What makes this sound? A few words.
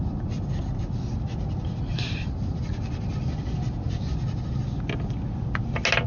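crayon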